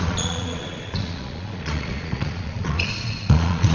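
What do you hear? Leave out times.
Indoor volleyball play in a large echoing hall: the ball being struck and bouncing on the court several times, with short high squeaks of shoes on the floor and voices in the background.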